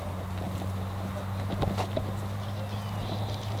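Footsteps of people walking along a grassy dirt trail: scattered soft thuds and rustles at an uneven pace, over a steady low hum.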